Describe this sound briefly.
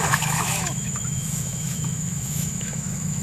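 Steady high-pitched insect chirring, typical of crickets, over a low steady hum.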